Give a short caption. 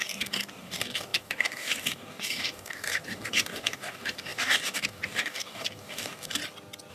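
Fine, lightweight sand pouring from a bag into a plastic ant farm.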